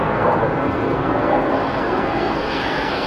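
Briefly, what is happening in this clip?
Airbus A350's Rolls-Royce Trent XWB jet engines at takeoff thrust.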